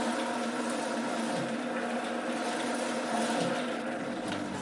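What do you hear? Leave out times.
Bianco Tune Pro high-speed blender running steadily on a low manual speed, chopping soup vegetables coarsely while the tamper pushes them down onto the blades.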